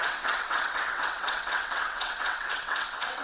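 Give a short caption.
Audience applauding.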